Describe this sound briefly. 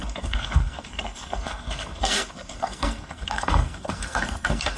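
A dog eating a raw meal from a plastic slow-feeder maze bowl: close, irregular chewing and licking, with many quick clicks.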